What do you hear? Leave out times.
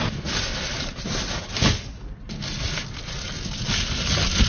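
Reflective foil insulation window covers crinkling and rustling as they are handled and pressed into a car's windows, with a few soft knocks and bumps.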